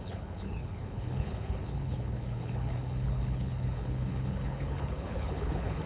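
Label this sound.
pickup truck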